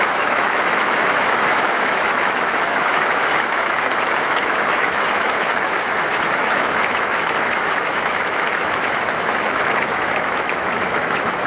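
A large stadium crowd applauding steadily.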